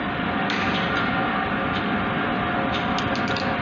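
Micrometer ratchet knob turned by hand to close the spindle onto the anvil at the zero position: a few sparse faint clicks, then a quick run of ratchet clicks about three seconds in, over a steady hiss.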